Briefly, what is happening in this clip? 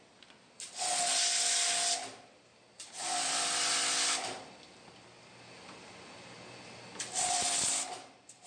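Pressure washer spraying water onto stainless steel in repeated bursts as the trigger is pulled and released: a hiss of spray over a steady machine whine.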